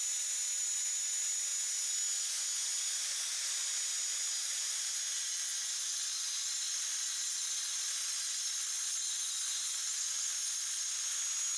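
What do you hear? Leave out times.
Ozito angle grinder with a diamond blade cutting into a clay brick: a steady high-pitched whine over a gritty grinding noise.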